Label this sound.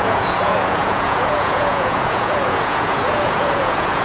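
bird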